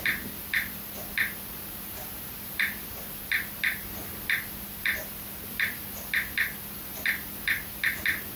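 Smartphone on-screen keyboard clicking as keys are tapped one at a time: about sixteen short, quiet clicks at an uneven typing pace.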